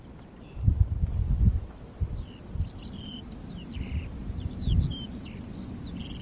SeaM (Studio fuer elektroakustische Musik) klangorte - suedWestPunkt